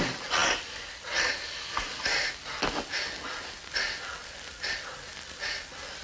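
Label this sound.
breathing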